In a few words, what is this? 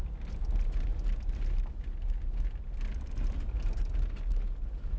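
car engine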